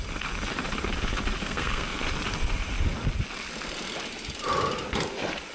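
Nukeproof Mega enduro mountain bike rolling down a rough dirt-and-gravel trail, its tyres crunching and the bike rattling over the bumps. The rumble eases a little past halfway as the bike slows, and there is a sharp click near the end.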